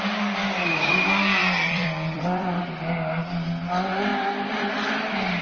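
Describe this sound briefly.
A competition car's engine revving hard and easing off again and again through a tight course of chicanes, its pitch climbing and dropping with each burst of throttle.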